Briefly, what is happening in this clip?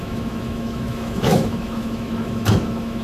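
Filleting knife working through a large olive flounder on a plastic cutting board: quiet slicing with a few sharp knocks of blade or fish on the board, over a steady electrical hum.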